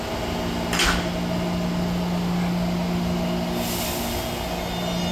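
Taipei Metro C321 electric train starting to pull out of an underground station, over a steady electrical hum. There is a brief hiss about a second in, a high hiss from about four seconds as the train begins to move, and the traction motors' whine starts rising near the end.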